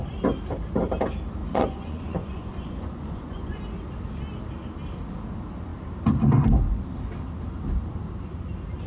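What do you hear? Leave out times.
Scattered knocks and clicks from a car being refuelled, heard from inside the cabin over a low steady rumble.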